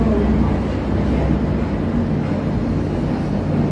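Steady low motor hum of a pet blow dryer running.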